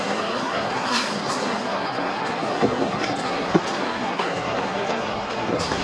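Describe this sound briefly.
GO Transit MP40PH-3C diesel locomotive pulling a commuter train away over the station approach tracks.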